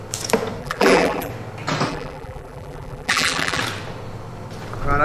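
A few short, separate knocks and clatters of things being handled and moved, the loudest about a second in, then a brief voice sound just before the end.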